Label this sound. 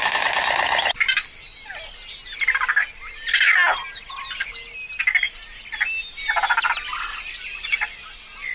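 bear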